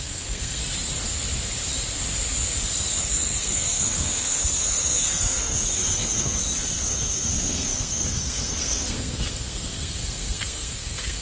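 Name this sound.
wind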